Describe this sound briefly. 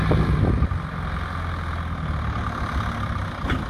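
Massey Ferguson 5710 tractor's four-cylinder diesel engine running while the tractor is driven.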